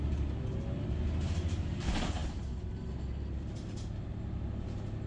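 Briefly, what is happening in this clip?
Scania OmniCity city bus under way, heard from inside the passenger cabin: a steady low drone of engine and running gear.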